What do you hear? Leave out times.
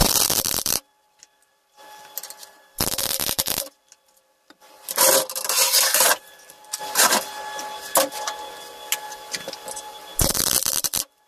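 MIG welder laying short tack welds on steel.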